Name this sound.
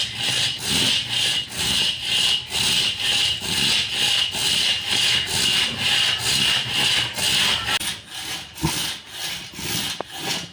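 hand saw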